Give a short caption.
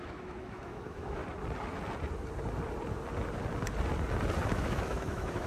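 A 12 kW, 72 V electric bike running along a dirt road.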